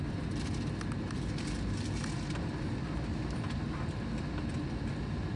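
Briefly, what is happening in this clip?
Steady low rumble of an Airbus A321neo's air-conditioning and ventilation system, heard inside the cabin of the airliner parked at the gate with its engines not yet started.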